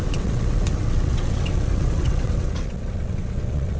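Small motorboat's engine running steadily under way, a low hum; the level dips slightly about two and a half seconds in.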